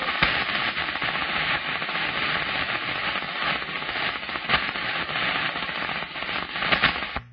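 CB radio receiver hissing and crackling with static, dotted with sharp pops, which cuts off suddenly about seven seconds in.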